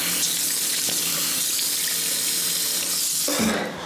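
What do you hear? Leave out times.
Water running from a wall-mounted tap into a ceramic vessel sink, a steady hissing splash as hands scoop it up to the face.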